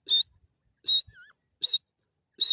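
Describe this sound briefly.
Grey francolin calling: rapid stuttering trains of short notes in several bursts.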